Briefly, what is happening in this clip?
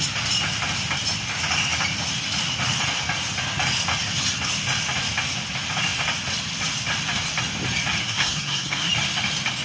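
A long freight train of empty flat wagons rolling past, with a steady noise of wheels on rails.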